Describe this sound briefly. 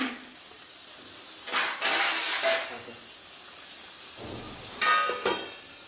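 Chicken and tomato curry sizzling in a kadai while a metal slotted spatula stirs and scrapes it in irregular strokes over a steady frying hiss. It ends with a steel plate set over the pan as a lid.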